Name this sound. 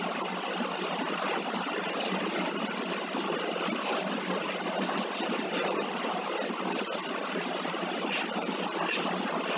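microphone noise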